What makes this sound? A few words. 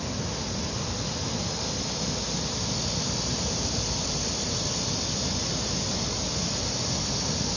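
ambient noise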